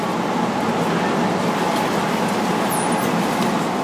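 Steady cabin noise of an Airbus A330 in cruise: an even, unbroken rush of airflow and engines, with most of its weight low in pitch.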